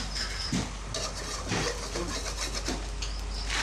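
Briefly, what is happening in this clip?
Metal spatula scraping and clinking against a metal wok while a beaten-egg omelette fries, in a string of short scrapes and taps.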